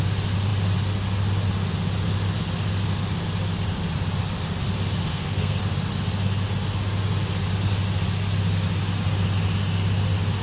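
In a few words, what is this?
spray gun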